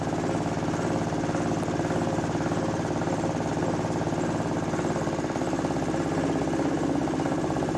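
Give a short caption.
Old 8 hp diesel engine running steadily, driving a rice mill's huller.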